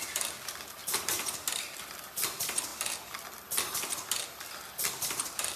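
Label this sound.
capping machine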